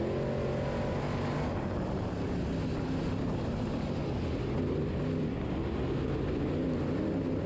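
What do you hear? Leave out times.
IMCA Modified dirt-track race car's V8 engine at racing speed, heard from inside the cockpit. The engine pitch rises and falls repeatedly as the throttle opens on the straights and lifts for the corners.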